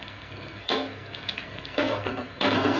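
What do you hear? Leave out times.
A metal spoon scraping and clinking irregularly against a metal cooking pot while yogurt is stirred into a chicken karahi curry, over a steady sizzle from the pot.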